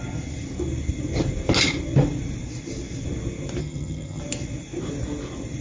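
A few faint, sharp snips of scissors cutting a knotted strand of doll hair, the clearest about one and a half seconds in.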